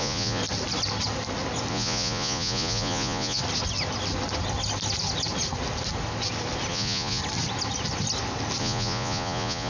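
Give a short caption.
Outdoor ambience of high-pitched insect and small-bird chirping, a dense, irregular twitter throughout.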